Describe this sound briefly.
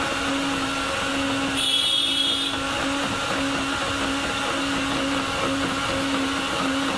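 Electric countertop blender running steadily as it blends a full jar of date shake.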